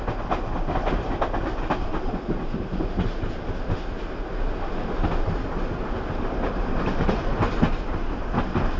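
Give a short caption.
Rolling noise of a moving TLK passenger coach heard from inside, at a window, with a steady run of wheel clicks over rail joints and points.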